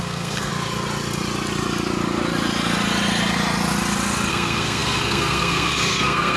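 A motor vehicle's engine running steadily, growing gradually louder as it approaches, with a slow drift in pitch.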